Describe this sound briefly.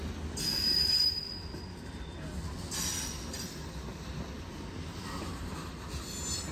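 A train rolling over station tracks: a steady low rumble with brief high-pitched wheel squeals and clacks over the rail joints.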